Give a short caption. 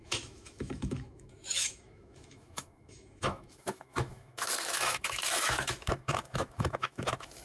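Kitchen food-preparation sounds: packaging tearing and crinkling, with scattered clicks, knocks and clinks of utensils and dishes.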